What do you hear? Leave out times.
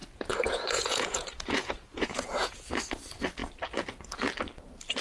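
Close-miked mouth sounds of a person chewing a soft, saucy bite of spicy egg shakshuka with melted cheese: a dense run of sharp, moist clicks and smacks.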